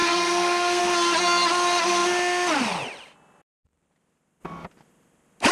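A Bosch 1617 router spindle on a DIY CNC router whines steadily at high speed while milling aluminium with a single-insert carbide end mill. About three seconds in its pitch drops quickly and it goes almost silent. The whine starts again abruptly about two seconds later.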